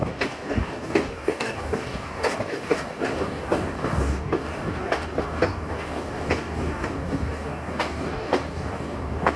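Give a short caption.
Passenger train running along the track, heard from aboard: wheels clacking over rail joints in a dense, irregular stream of knocks over a steady rumble.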